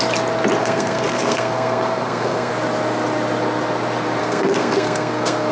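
Wet clay-throwing sounds on an electric pottery wheel: small drips and splashes from wet hands and a sponge, a cluster of them in the first second and a half and a louder wet splash a little before five seconds. Under them is the faint steady hum of the wheel running.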